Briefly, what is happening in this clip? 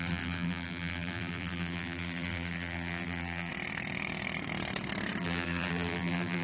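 Several ride-on lawn mowers' small petrol engines running as they race, a steady engine drone.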